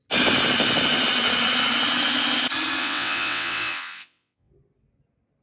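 Cordless drill with a twist bit boring a hole through a wooden board: the motor runs steadily for about four seconds, its pitch stepping up slightly partway through, then winds down and stops.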